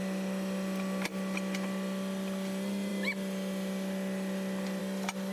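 Excavator diesel engine idling steadily at constant speed, with a couple of sharp metallic clicks and short high squeaks on top.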